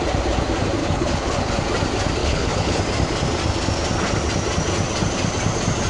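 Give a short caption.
Class 26 diesel locomotive's Sulzer six-cylinder engine working hard as the train pulls away, heard from the carriage behind.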